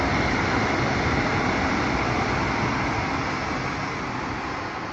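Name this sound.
garbage truck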